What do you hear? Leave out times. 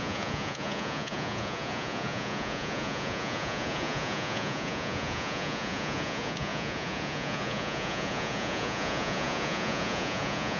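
Steady rushing noise of surf and breaking waves in a harbour entrance channel.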